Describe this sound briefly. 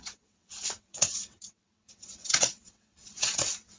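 Paper money bills rustling in short bursts, a handful of times, as they are handled and counted.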